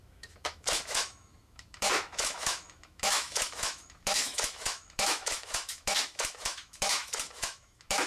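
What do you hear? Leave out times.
Double Eagle M58A spring-powered airsoft pump shotgun fired over and over, pumped as fast as possible with the trigger held: quick clusters of sharp plastic clacks from the pump action and spring shot, with BBs striking the aluminium cans.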